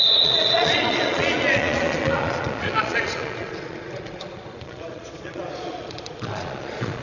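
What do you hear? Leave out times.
Basketball being bounced on a hardwood court in a large, echoing hall, with players' voices calling out and squeaks and knocks of play.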